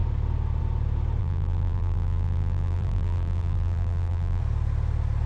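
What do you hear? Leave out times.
A vehicle engine drones steadily under way with road noise.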